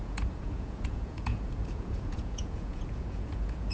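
Precision screwdriver clicking against small screws in a plastic remote-controller case as they are undone: scattered light ticks, with one sharper click about one and a half seconds in.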